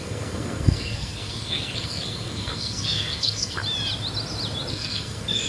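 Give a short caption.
Birds chirping and singing in short, high phrases over a faint outdoor hiss.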